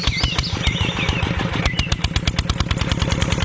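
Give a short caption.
Birds chirping.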